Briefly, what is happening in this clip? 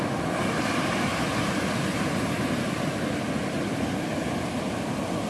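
Ocean surf breaking and washing up a sandy beach as a steady rush of noise.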